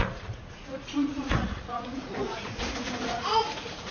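Two sharp knocks from handling things at a kitchen counter, one just after the start and a duller one about one and a half seconds in, with quiet voices talking in the background.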